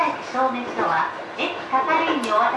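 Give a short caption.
Recorded on-board passenger announcement, a voice in Japanese, playing over the steady running noise of an E531 series electric train.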